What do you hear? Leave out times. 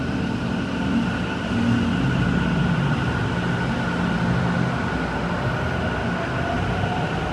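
Taichung MRT train running on the line.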